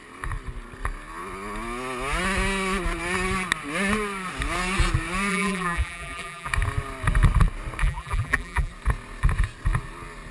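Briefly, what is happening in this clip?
KTM 65 two-stroke single-cylinder dirt bike engine revving hard and easing off again and again as it is ridden through the turns and straights of a motocross track. Its pitch climbs and drops with throttle and gear changes, with short low thumps throughout.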